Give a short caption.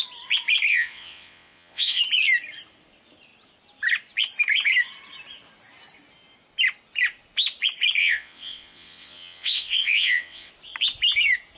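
Red-whiskered bulbul singing.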